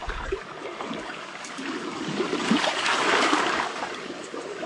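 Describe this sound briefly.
Water washing and splashing in swells that build and fade several times.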